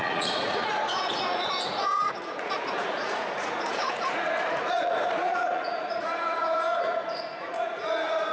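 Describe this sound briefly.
Basketball game on a hardwood gym floor: the ball bouncing, with many short high sneaker squeaks and players and spectators calling out, all echoing in a large gym.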